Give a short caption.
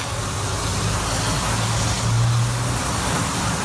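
Water jet from a hose spraying onto a wet floor while brooms scrub it, a steady hiss and splash.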